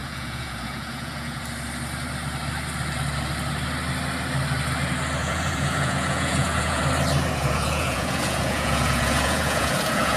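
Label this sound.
truck engine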